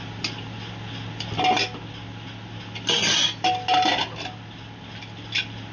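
Aluminium pressure cooker being opened: scattered metal clinks and scrapes of the lid and a slotted spoon, the loudest a half-second scrape about three seconds in followed by a short ringing clink. A steady low hum runs underneath.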